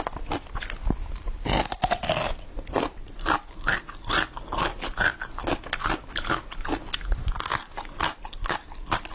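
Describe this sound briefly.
Raw watermelon radish being bitten and chewed: steady crisp crunching.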